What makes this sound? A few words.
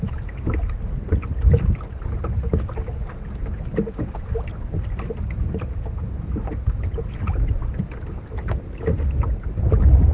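wind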